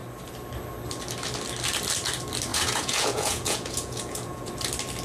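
Clear plastic wrapper of a trading card pack crinkling and crackling in quick, irregular clicks as it is handled and opened, starting about two seconds in and lasting a couple of seconds.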